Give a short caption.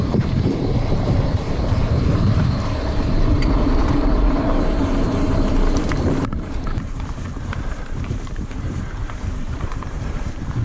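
Mountain bike ridden fast on a forest trail: wind buffeting the microphone over the steady rumble of knobby tyres on dirt and grass.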